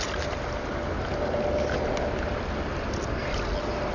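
Steady rush of a shallow freestone river's current flowing over rocks, with a few faint ticks and splashes and a low rumble that grows near the end.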